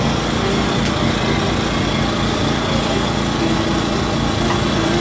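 A small engine running steadily, a constant low hum with no change in speed.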